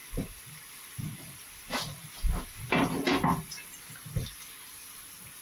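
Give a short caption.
Vegetable pitas deep-frying in hot oil in a pan: a faint steady sizzle with scattered pops and clicks.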